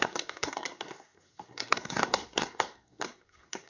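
Crinkly plastic Doritos Dinamita chip bag crackling as it is handled and turned over in the hands. It comes in two spells of dense crackles with a quieter pause between.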